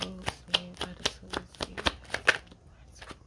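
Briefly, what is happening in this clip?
A tarot deck being shuffled by hand.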